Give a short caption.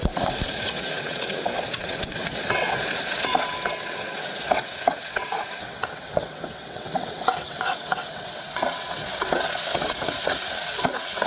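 Food frying in a pan with a steady sizzle, stirred with a utensil that scrapes and clicks against the pan again and again.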